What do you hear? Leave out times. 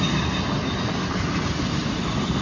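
Loaded autorack freight cars rolling past on a curve: a steady rumble of wheels on rail.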